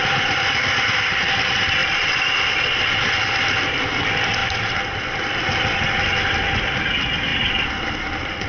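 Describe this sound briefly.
Model train running along the track, heard through the Branor camtruck's built-in pinhole camera as it rides the layout.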